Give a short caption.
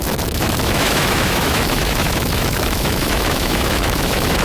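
Strong wind buffeting the microphone, a loud, steady rushing with a heavy low rumble.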